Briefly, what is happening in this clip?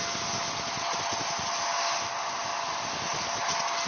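XPower electric air blower running steadily, its air jet blasting through a washed drone's brushless motor to blow the water out.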